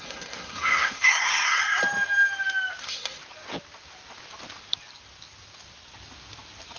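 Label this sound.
fowl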